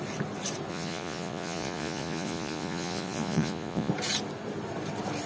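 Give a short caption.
Metal spoon stirring thin flour batter in a stainless steel bowl: a quiet, steady scraping.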